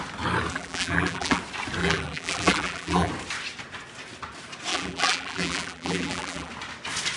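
A small dog worrying a heavy work boot on a concrete floor: the boot scuffs, scrapes and knocks about in short uneven bursts, with a few brief low growls from the dog.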